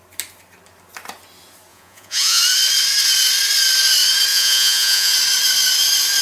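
Battery-powered electric salt mill grinding: after a couple of light handling clicks, its motor starts about two seconds in with a slight rise in pitch, then runs as a steady high whine.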